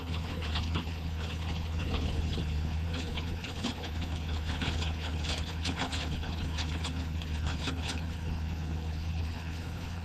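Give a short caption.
Tata Hitachi EX130 crawler excavator's diesel engine running steadily.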